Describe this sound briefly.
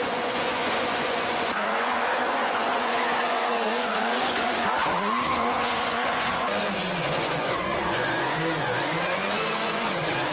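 Highly modified 650 bhp four-wheel-drive Ford Fiesta rally car driven hard: its engine is held high in the revs, dipping and climbing back again and again, over continuous tyre squeal and skidding as it drifts.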